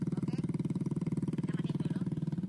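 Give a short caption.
A Vespa LX150 scooter's single-cylinder four-stroke engine idles steadily through a custom aftermarket stainless racing exhaust with an oval silencer, which gives it a mellow note.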